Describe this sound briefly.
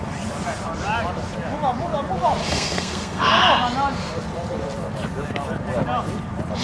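Players' voices calling out across an outdoor soccer pitch over a steady low rumble.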